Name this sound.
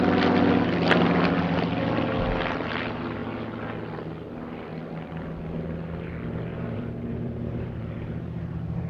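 propeller airplane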